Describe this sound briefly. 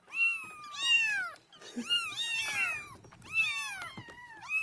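A litter of young kittens meowing over one another: high, thin calls that rise and fall in pitch, several overlapping, coming one after another with hardly a break.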